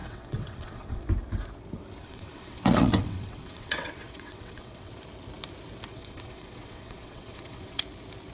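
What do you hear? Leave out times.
Butter and beaten eggs sizzling in a frying pan while being stirred, with several knocks of utensils against the pan.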